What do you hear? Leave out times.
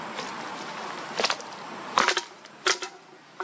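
A wooden-framed wire-mesh animal trap being stamped flat underfoot: a series of irregular sharp cracks and snaps as the frame breaks and the mesh is crushed.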